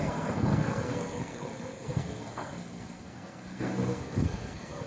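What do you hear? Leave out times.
Street traffic going by: motor vehicle engines and tyre noise.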